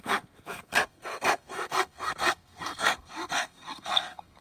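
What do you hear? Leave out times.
Knife shaving a stick of kindling into a feather stick against a wooden block.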